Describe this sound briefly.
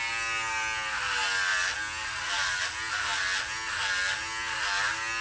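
Electric hair clippers running as they are pushed through long hair, the motor's hum dipping in pitch again and again under the load of each chunk and recovering between strokes.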